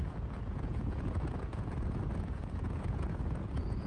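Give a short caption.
Steady road and wind rumble heard from inside a moving car at speed.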